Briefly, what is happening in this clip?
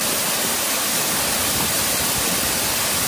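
Rushing water of a river at a waterfall, a steady, unbroken rush.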